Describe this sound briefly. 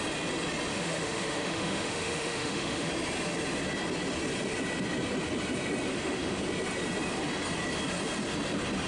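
Freight train of oil tank cars rolling past: a steady rumble of steel wheels on rail with clicking over the rail joints and faint wheel squeal.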